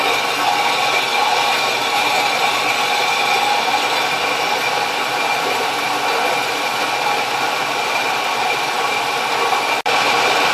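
Vertical milling machine's spindle motor running steadily with an edge finder in the spindle, a constant mechanical hum and whir, broken by a momentary dropout near the end.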